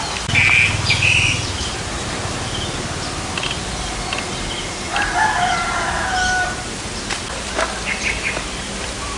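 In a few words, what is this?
rooster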